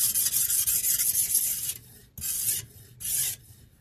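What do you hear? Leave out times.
Sharpening stone on a guided-rod knife sharpener's arm scraping along a chef knife's edge.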